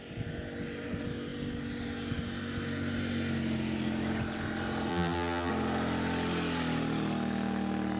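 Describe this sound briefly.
Royal Enfield Shotgun 650's parallel-twin engine running under load as the motorcycle rides past, the revs climbing and dropping with throttle and gear changes.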